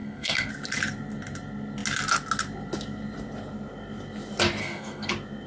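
A hen's egg being cracked open by hand, the shell prised apart with the fingers: a few short crackles and clicks of breaking eggshell spread over several seconds.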